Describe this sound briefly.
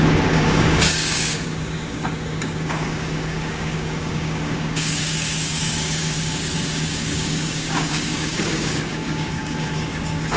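Maxi jumbo roll tissue rewinding machine running.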